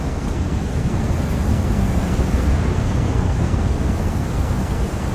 Hong-Kong::WanChai noisy neon by night, 2007
广东, 中华人民共和国/China